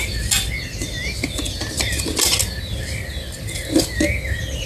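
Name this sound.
mess kit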